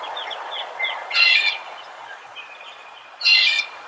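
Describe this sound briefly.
Red-bellied woodpecker calling from a recording.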